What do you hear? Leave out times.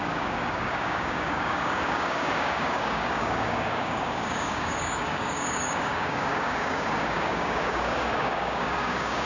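Steady road traffic: diesel lorries and cars passing close, engines running and tyres on the road.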